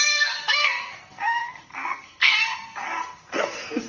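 French bulldog puppy yapping: a series of about six short, high-pitched barks, each bending in pitch, roughly one every half second to second.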